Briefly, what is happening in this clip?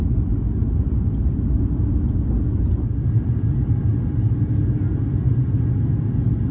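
Steady low rumble of an Airbus A350-900 airliner heard from inside the cabin: engine and air noise with a faint hum.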